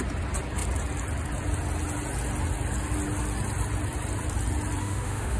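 Water poured from a container onto the soil of a potted moringa plant, over a steady low engine rumble.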